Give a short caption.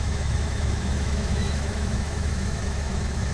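Steady low mechanical hum, even throughout.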